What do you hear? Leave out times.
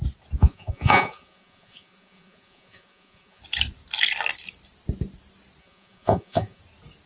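Wooden spoon stirring thick chocolate cookie dough in a glass bowl: irregular scrapes and light knocks of the spoon against the glass, mixed with the moist crunch of the dough.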